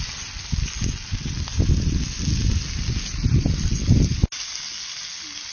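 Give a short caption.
Chicken pieces and köfte meatballs sizzling on a fire-heated stone slab, a steady hiss throughout.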